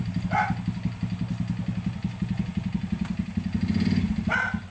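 Small motorcycle engine of a Skygo ERL 100 converted to a scrambler, idling with an even, rapid pulse. Its note swells briefly about four seconds in, then dips just before the end.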